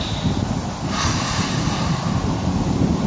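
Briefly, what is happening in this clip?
Steady wind rumble on the microphone.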